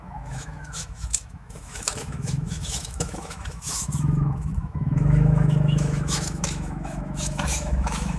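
A kitchen knife cutting and handling a bunch of green bananas: short clicks, snips and scrapes. A low steady hum comes in underneath about three and a half seconds in.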